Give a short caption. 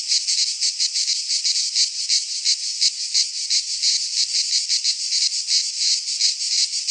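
Cicadas buzzing: a steady, high-pitched drone with a fast flutter in it, going on without a break.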